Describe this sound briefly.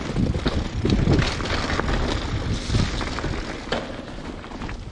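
Mountain bike riding on a trail, with wind buffeting the microphone in a heavy, uneven rumble over the tyre and frame noise.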